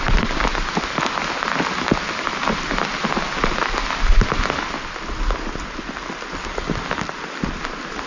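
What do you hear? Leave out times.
Rain falling steadily, with many sharp drop ticks and a few louder bumps.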